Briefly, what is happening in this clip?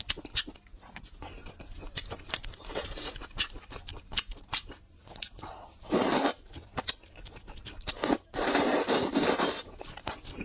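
Close-miked eating of thick noodles in chili sauce.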